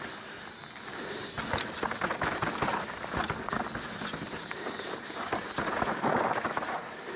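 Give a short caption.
Mountain bike riding fast down a dirt and rock singletrack: a continuous rattling rush of knobby tyres over dirt and stones, with clatter from the bike and many small clicks and knocks.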